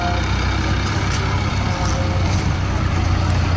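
Farm tractors' engines running steadily in the field, a low even drone.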